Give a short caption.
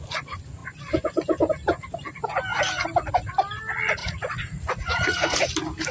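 Backyard poultry clucking and calling in short bursts.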